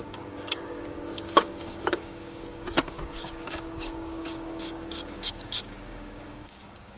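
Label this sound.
ratchet wrench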